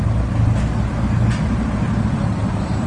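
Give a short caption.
Street traffic with trams and road vehicles passing, a continuous rumble of running gear and motors.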